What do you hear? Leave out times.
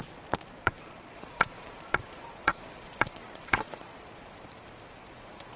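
Small hatchet chopping and shaving down a wooden bow stave held upright.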